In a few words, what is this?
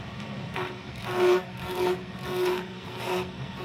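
wood lathe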